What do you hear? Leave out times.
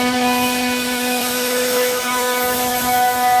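CNC router spindle cutting wood with a milling bit: a steady, high whine over the hiss of the bit chewing through the door panel.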